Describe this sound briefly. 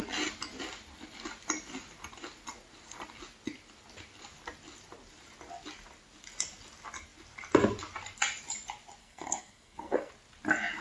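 Close-up biting and chewing of crunchy toast spread with butter and strawberry jam: soft chewing and mouth sounds.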